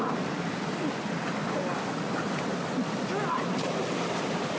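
Steady rush of a mountain stream running over granite, with faint distant voices calling now and then and a single short knock near the end.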